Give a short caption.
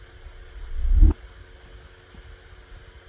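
Reversed hit on a five-gallon plastic water jug, pitched down with added sub bass.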